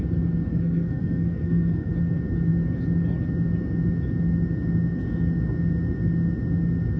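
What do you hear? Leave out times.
Fokker 70's rear-mounted Rolls-Royce Tay turbofan running steadily in flight, heard inside the cabin right beside the engine: a constant loud rush with a steady low drone.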